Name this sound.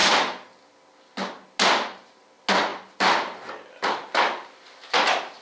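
fiberglass mold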